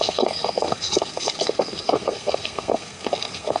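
Small 1/10-scale RC rock crawler creeping over rock, its tyres and chassis making quiet, irregular little crunches and clicks on the stone, several a second.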